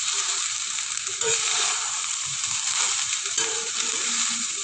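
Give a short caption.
Flat metal spatula stirring and scraping rice in a metal kadai, with a steady frying sizzle underneath, as the masala is mixed through the rice. Small scrapes and clicks of the spatula against the pan now and then.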